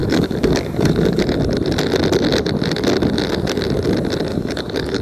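Toyota Tacoma pickup driving on a dirt road: a steady rumble of engine and tyres on dirt and gravel, with wind buffeting the microphone.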